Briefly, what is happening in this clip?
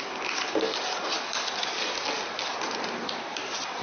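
Origami paper crinkling and crackling as fingers fold and crease it, with many faint, irregular small clicks and rustles.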